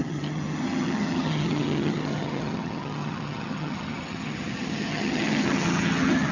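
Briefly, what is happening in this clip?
Cars passing on a road.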